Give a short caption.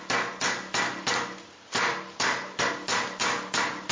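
Hammer blows on the stuck cylinder (jug) of a 2001 Kawasaki KLR 650, struck hard and fast to break it free of the crankcase.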